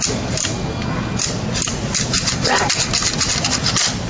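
Sharp plastic clicks and rattles from a toy grabber's snapping jaws worked close to the microphone, scattered at first and then a rapid run of clicks from about two seconds in.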